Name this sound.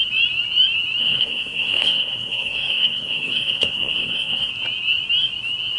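frog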